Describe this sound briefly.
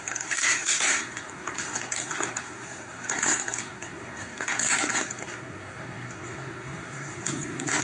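Packaging being handled by hand: irregular crinkling with light clicks and knocks, in short clusters.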